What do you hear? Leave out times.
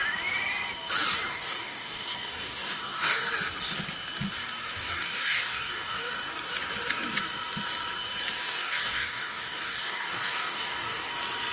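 Electric motors of scale RC crawler trucks whining as they crawl over roots.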